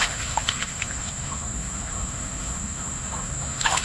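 Shallow creek water splashing and trickling as a gloved hand digs in the gravel of the creek bed, with a burst of splashes at the start and another just before the end as a handful of gravel is lifted out. A steady high-pitched insect drone runs underneath.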